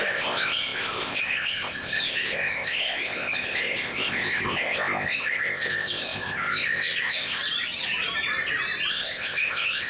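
Several caged white-rumped shamas singing at once: a dense, unbroken tangle of fast chirps, trills and whistles.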